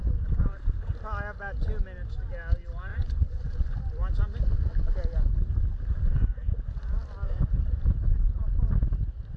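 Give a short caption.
Strong wind buffeting the microphone in a loud, steady rumble, with choppy waves slapping against a kayak's hull.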